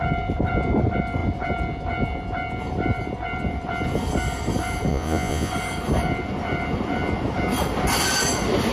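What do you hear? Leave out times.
A Hiroden tram pulls away.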